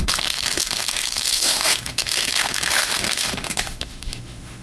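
Foil wrapper of a hockey trading-card pack being torn open and crinkled by hand: dense crackling for about three and a half seconds, then dying down to a few scattered crackles.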